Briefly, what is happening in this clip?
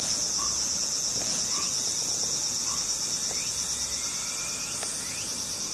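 A dense insect chorus.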